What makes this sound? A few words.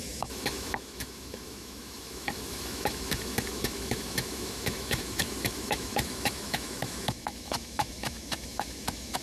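mortar and pestle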